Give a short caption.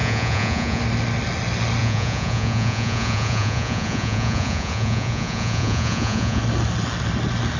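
John Deere 7720 Turbo combine running under load while harvesting: a steady engine hum and rumble with several held whining tones from the threshing machinery.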